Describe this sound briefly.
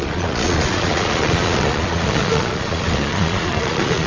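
Freight cars of a passing CN mixed freight train rolling by close up: a steady, loud rumble of steel wheels on the rails, with a few short knocks.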